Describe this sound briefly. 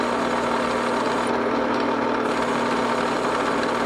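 Drill press running steadily under load, its twist drill cutting a quarter-inch-deep blind hole for a 10-24 tap into a cast iron steam-engine cylinder casting.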